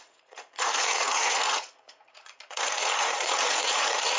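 Kalita hand coffee mill grinding coffee beans as its crank is turned. The coarse crunching rasp comes in stretches of about a second, broken twice by short pauses with small clicks.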